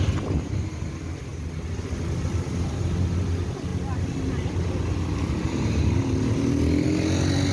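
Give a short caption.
Busy street traffic: cars and motorcycles passing with a steady low engine rumble, and passers-by talking at times.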